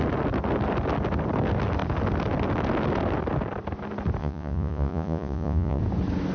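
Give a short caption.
Wind buffeting the microphone over the rush of water as a boat moves across a lake.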